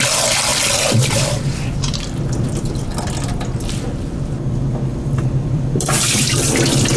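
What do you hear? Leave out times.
Kitchen tap running into a sink in several stretches.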